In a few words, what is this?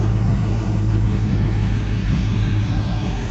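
aircraft engine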